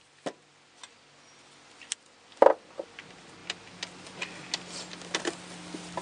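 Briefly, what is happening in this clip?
Metal tools clinking and knocking on a van's front steering linkage (tie rods and idler arm) during disassembly.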